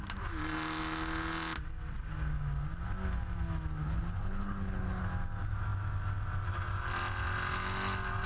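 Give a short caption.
Opel Corsa OPC's 1.6-litre turbocharged four-cylinder exhaust, fitted with the Nürburgring exhaust, heard right at the tailpipe under hard acceleration on track. The note climbs steadily in pitch through each gear and drops sharply at each upshift, several times over.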